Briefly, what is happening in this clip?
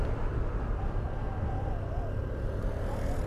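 Motorcycle riding along a winding mountain road: the engine running under a steady, loud rumble of wind buffeting the microphone.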